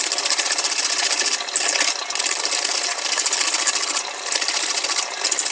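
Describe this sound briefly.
Cabbage being shredded on a plastic mandoline slicer: rapid, rhythmic, crisp scraping strokes of the leaves across the blade, with a few brief pauses.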